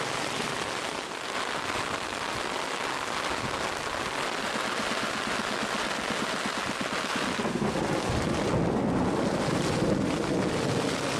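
Heavy rain pouring steadily onto wet pavement. About seven and a half seconds in, a low roll of thunder rumbles in under the rain and carries on.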